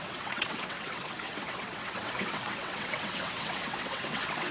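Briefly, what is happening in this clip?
Stream water spilling out of a stone culvert into a pool, a steady rush of running water.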